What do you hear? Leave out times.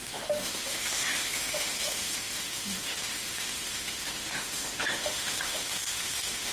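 Sliced red and green bell peppers and onions sizzling in a hot oiled grill pan as they are laid in one by one with metal tongs. Scattered light clicks and knocks of the tongs and pieces on the pan run through the steady hiss.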